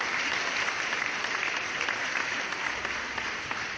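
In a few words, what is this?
applause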